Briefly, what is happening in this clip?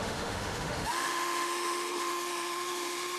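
Steady road and wind noise of a car driving alongside the train.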